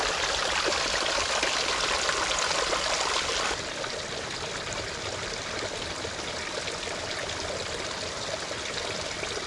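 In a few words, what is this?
stream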